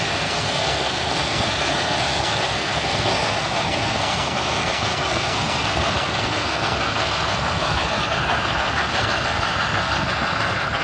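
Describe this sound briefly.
Steam locomotive hauling a freight train past, working with heavy exhaust: a steady, loud rush of exhaust and running gear on the rails.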